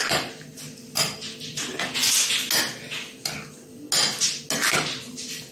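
Metal spoon clinking against the side of a glass bowl while stirring chopped fruit into thick custard: a dozen or so irregular sharp clinks with short ringing tails.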